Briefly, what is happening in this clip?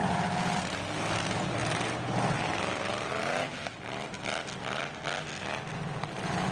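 Engines of several battered full-size pickup trucks, overlapping, revving up and down as they maneuver and hit each other in a demolition derby.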